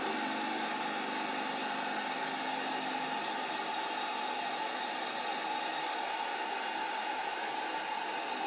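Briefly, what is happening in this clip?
Model PMR V-twin double-acting oscillating steam engine running fast on steam from a Saito BT1L boiler, giving a loud, steady hiss without a break.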